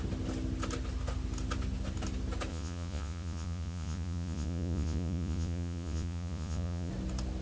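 Light, irregular clicking of computer controls as pages of a document are flipped through, over a steady low hum.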